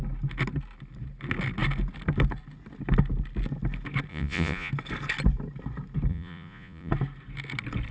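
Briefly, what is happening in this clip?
Spruce branches and brush rustling and scraping against the body-worn camera and gun while pushing through dense undergrowth, with footsteps on forest floor and many short knocks and snaps.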